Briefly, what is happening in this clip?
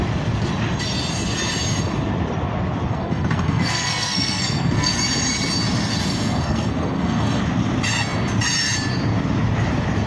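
Freight train of railroad oil tank cars rolling past: a steady rumble of wheels on rail, with high wheel squeal coming and going several times.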